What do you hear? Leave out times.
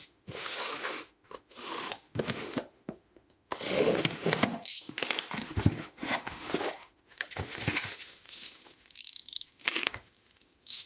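Bubble-wrap packaging being handled and torn open: bursts of crinkling and tearing plastic.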